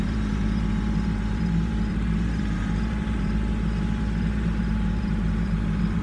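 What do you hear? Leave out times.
Compact tractor engine running steadily, a low even hum.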